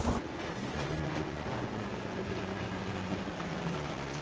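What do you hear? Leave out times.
Yamaha 50 hp tiller outboard pushing a long jon boat at speed, a steady engine drone.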